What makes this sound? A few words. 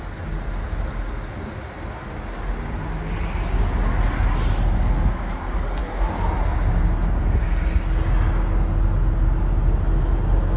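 diesel engine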